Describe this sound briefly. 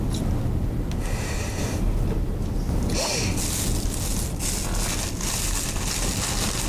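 Irregular rustling and crinkling noises over a steady low hum.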